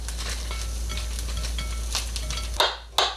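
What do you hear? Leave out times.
Cubed tempeh frying in olive oil in a cast-iron skillet.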